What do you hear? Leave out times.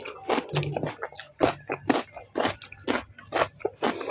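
Close-miked mouth sounds of someone chewing chicken biryani eaten by hand, with crunching from a raw onion slice, as a rapid irregular run of short crunches and smacks.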